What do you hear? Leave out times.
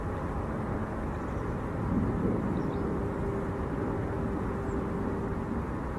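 Steady low background rumble of outdoor ambience.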